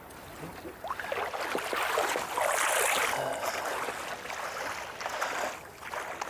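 Footsteps wading and splashing through shallow sea water, loudest about two and a half seconds in.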